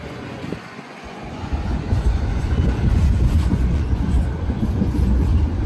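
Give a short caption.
Passenger express train running along the track, heard from an open coach doorway: the coaches rumble and the wheels clatter over the rail joints.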